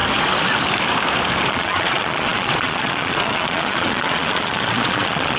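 Steady rushing hiss of outdoor background noise, with scattered faint short high chirps and clicks.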